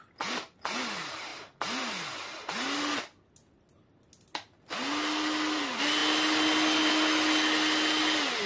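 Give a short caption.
Cordless drill spinning a bottle brush inside the lower slider legs of a Fox suspension fork to scrub them clean. The motor whines up and winds down in a string of short trigger bursts.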